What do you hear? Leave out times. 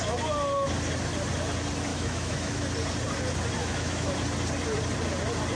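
Phone-recorded street noise.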